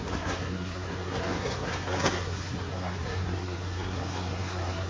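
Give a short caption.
A ship's engine running: a steady low hum, with wind buffeting the microphone in irregular gusts.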